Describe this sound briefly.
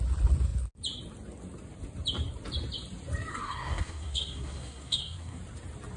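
Several guinea pigs chewing and tearing fresh grass, a soft, irregular crunching.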